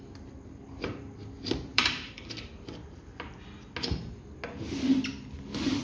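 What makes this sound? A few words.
car window glass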